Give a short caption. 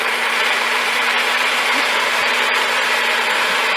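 Corded hand-held immersion blender running steadily in a pot, puréeing chickpeas, tahini and lime juice into hummus: a constant motor whir with a steady hum.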